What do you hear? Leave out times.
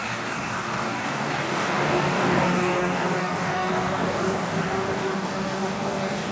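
Steady rush of a waterfall plunging onto a mound of ice.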